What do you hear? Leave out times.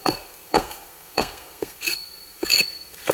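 Hatchet blows splitting thin pieces off a block of wood on a chopping stump.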